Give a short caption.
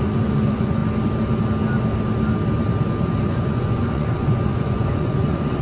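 Airliner cabin noise in flight.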